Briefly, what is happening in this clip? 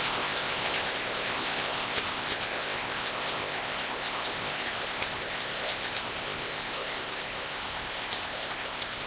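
Steady rain falling on a wet, hard surface: a dense, even hiss of drops.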